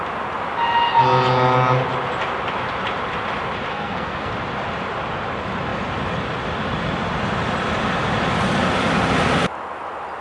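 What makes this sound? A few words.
freight train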